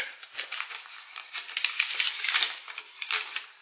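Folded paper slip rustling and crinkling as it is picked up and unfolded by hand, in irregular crackles that are loudest a little past the middle.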